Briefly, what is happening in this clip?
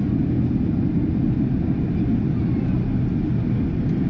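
Jet airliner cabin noise at a window seat in flight: a steady low rush of engine and airflow with a faint low hum under it.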